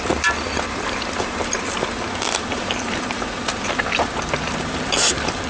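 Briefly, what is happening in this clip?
A person chewing a mouthful of bakso meatball close to the microphone, with a handful of short, sharp mouth clicks spread through.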